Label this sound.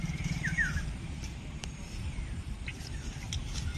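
rustling leaves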